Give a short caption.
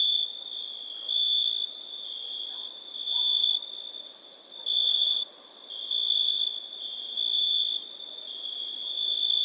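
Cricket chirping.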